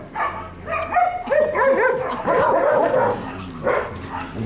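Several dogs barking, many short calls overlapping, some of them high and gliding in pitch.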